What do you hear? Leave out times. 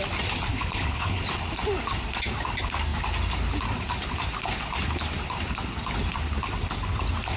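Horse's hooves clip-clopping in a quick, steady rhythm on a paved street, heard from the carriage the horse is pulling, over a constant low rumble.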